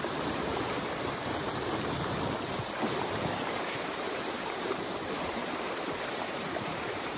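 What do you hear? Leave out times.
Impounded water rushing steadily through a breach cut in a beaver dam, a continuous churning rush as the flooded pond drains.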